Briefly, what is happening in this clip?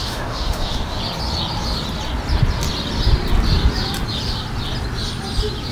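Birds chirping steadily in the background, many quick high chirps, over low wind and handling rumble on the microphone with a few soft bumps.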